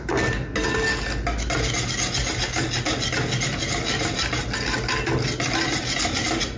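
Wire whisk beating a thin flour-and-milk yeast batter in a glass bowl: a quick, even rhythm of wet scraping strokes, the wires rubbing against the glass.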